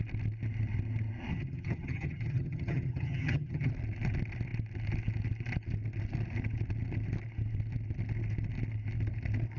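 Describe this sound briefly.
Mountain bike riding down a rocky woodland trail, heard through a GoPro: a steady low drone with a noisy rush, and frequent small knocks and rattles of the bike over the stones.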